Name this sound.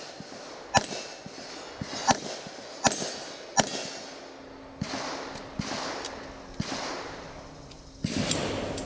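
gunshot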